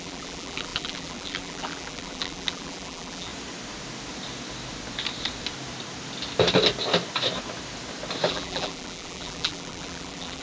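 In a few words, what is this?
clicks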